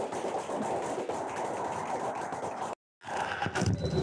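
A group of people clapping in applause, a dense patter of many hands, cut off abruptly for a moment about three seconds in.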